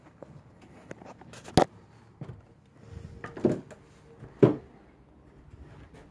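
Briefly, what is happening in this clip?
Scattered knocks and clicks of walking and handling inside a boat's cabin.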